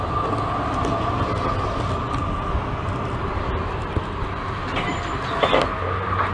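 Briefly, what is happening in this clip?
Articulated tram running alongside at close range.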